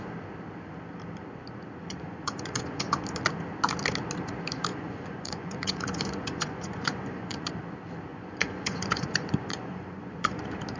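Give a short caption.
Computer keyboard typing in irregular bursts of keystrokes.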